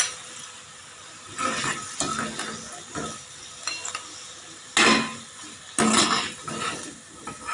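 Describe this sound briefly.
Metal spoon scraping and knocking against a two-handled metal wok while stirring a fried ridge gourd peel temper, in scattered sharp clicks and scrapes.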